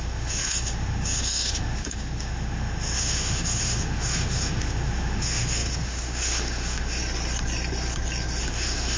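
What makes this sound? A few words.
handling noise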